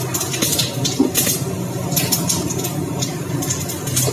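Cumin seeds crackling in hot mustard oil in a kadhai, with dried red chillies and bay leaf: irregular small pops and crackles.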